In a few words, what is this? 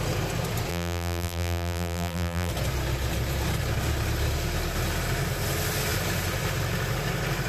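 car engine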